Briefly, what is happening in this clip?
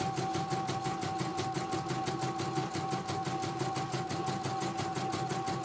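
CNY portable computerized embroidery machine stitching a design at speed: a fast, even needle clatter over a motor whine.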